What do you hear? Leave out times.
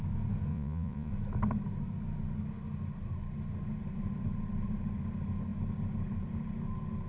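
Mercury XR6 150 hp outboard running at speed on a bass boat.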